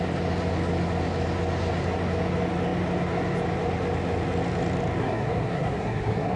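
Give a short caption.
Diesel road-switcher locomotive idling with a steady engine note.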